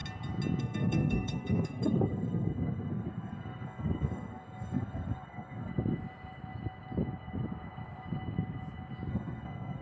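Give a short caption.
Level-crossing warning bells ringing rapidly and evenly while the barriers lower.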